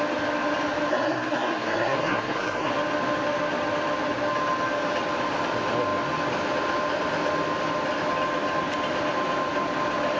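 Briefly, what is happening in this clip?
Machinery running steadily: an even hum with several fixed whining tones that hold unchanged throughout.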